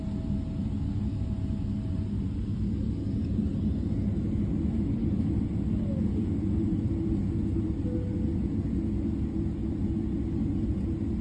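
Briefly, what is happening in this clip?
Airliner cabin noise heard from a passenger seat: the steady low rumble of the jet engines and air system as the plane taxis after landing.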